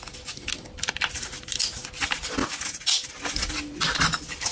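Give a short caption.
Small clicks, taps and rustling from hands and small tools handling the plastic parts of a DJI Mini 3 Pro drone during a gimbal repair, scattered and irregular, over a faint steady hum.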